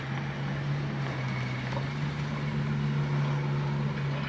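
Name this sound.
vehicle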